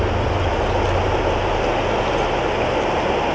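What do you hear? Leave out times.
Steady rush of flowing river water, with no change in level.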